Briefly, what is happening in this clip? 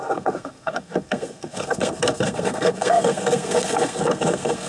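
Phillips screwdriver and hands working at the plastic dashboard, unscrewing the gauge cluster's retaining screws.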